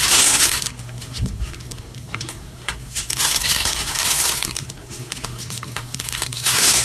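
Plastic wrapping of Cottonelle packs crinkling and rustling as they are handled, louder in two bursts near the start and near the end, over a steady low hum.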